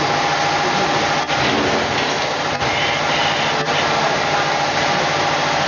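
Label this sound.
packaging machine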